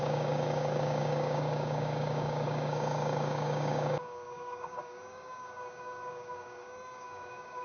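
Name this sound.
grinder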